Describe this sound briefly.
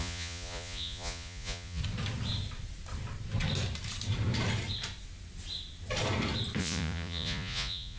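A wooden dresser drawer being opened and rummaged through: scattered small clicks and knocks of things being moved.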